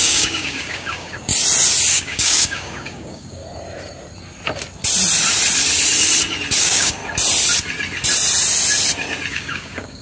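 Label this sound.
paint sprayer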